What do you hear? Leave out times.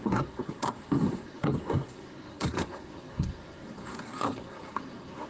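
Irregular small clicks, taps and scrapes of a Torx screwdriver working two screws out of a car dashboard's plastic trim panel, metal bit against screw and plastic.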